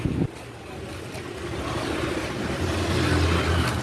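A motor vehicle engine running close by, its low hum growing louder to a peak near the end and then easing off. A brief rustle of plastic wrapping and cardboard comes in the first half second as the box is rummaged.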